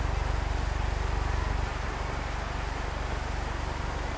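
Steady low hum with hiss from an old film soundtrack, dropping slightly in level about one and a half seconds in.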